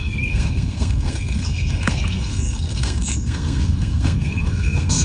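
Hands digging and scraping in forest soil and dry leaf litter to unearth a wild leek bulb, making faint rustles and crackles. A bird calls over it in short chirps repeated several times a second, above a low rumble.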